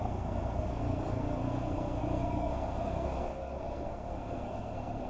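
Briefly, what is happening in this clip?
Motorcycle engine running on the move, its pitch rising and falling with speed changes over a steady low rumble.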